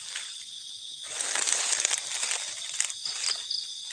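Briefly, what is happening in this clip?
Night insects chirping steadily, with footsteps rustling through dry leaf litter as someone walks.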